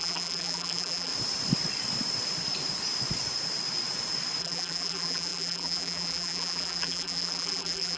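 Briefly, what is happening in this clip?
Steady, high-pitched insect drone, one unbroken tone throughout, over faint background hiss.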